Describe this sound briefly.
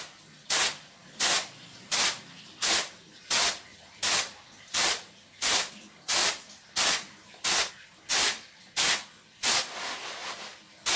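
Raw rice being winnowed on a woven bamboo winnowing tray (nyiru).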